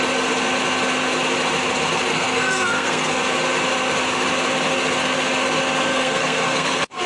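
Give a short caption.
Sayona countertop juicer-blender motor running steadily, whipping egg, lemon juice and oil into mayonnaise.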